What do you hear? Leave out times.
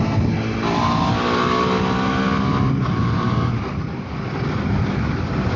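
Hyosung GT650R's V-twin engine running at highway speed.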